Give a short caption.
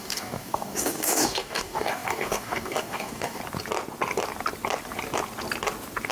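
Close-miked chewing and biting of wild raspberries: a steady run of quick wet mouth clicks and small crunches.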